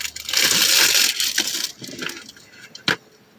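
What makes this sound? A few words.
plastic packaging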